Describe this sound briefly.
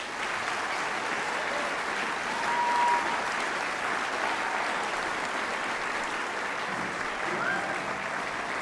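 Audience applauding steadily, right after the big band's closing brass chord.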